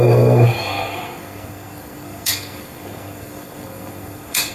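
Bonsai pruning shears snipping Chinese elm twigs: two sharp snips about two seconds apart. A brief bit of the man's voice comes just at the start.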